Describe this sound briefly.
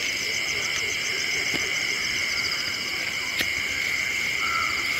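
Steady chorus of insects around a rice paddy, several high trilling pitches held together without a break.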